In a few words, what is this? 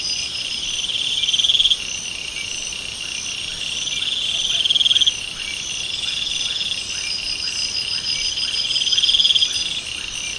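crickets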